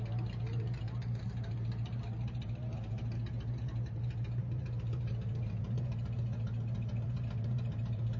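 Traditional roadster hot rod's engine idling steadily at close range, a constant low exhaust note with no revving.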